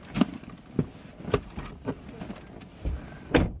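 Knocks and bumps of a handbag being swung about and set down inside a car's cabin: several separate knocks, with the loudest thump about three and a half seconds in.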